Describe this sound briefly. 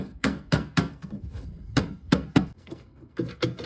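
The wooden drawers of a Stanley mid-century dresser are pulled out and handled: wood sliding, scraping and knocking in irregular bursts.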